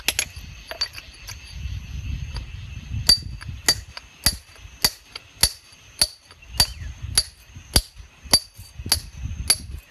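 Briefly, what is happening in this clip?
Hand hammer striking a steel point chisel held against a stone slab.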